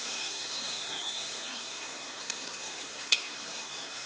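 Hot oil sizzling steadily in a 3-ply stainless steel fry pan as a spatula scrapes fried potatoes out. There are light clicks of the spatula on the pan and one sharp tap about three seconds in.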